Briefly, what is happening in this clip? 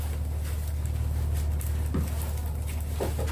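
A steady low machine drone, with scattered scrapes and clunks of shovels digging into a heap of fish.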